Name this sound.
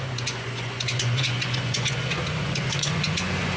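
hum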